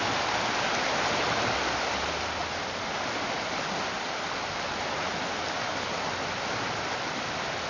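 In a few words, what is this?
stream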